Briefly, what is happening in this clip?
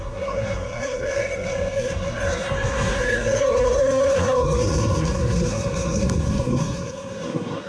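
FMS Futura electric ducted-fan model jet flying overhead, its fan giving a steady high whine that swells and fades as it passes.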